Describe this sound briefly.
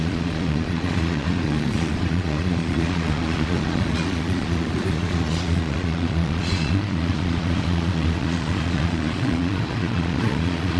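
Freight train of tank cars rolling past: a steady rumble of steel wheels on rail, with a rhythmic clickety-clack as the wheels cross the rail joints.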